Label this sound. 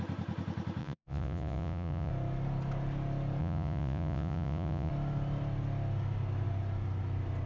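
UTV engine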